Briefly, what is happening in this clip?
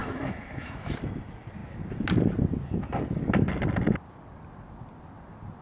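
Skateboard knocking on concrete: a few sharp clacks of the tail and wheels as the board is flipped and kicked up, over a rough background rumble.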